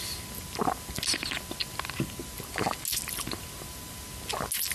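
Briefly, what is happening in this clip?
A person sipping a cocktail and tasting it in the mouth.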